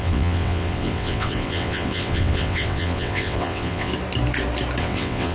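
A metal fork whisks raw eggs in a ceramic bowl: a fast run of light clicks of the tines against the bowl, about six a second, starting about half a second in. A single sharp knock comes at the very start.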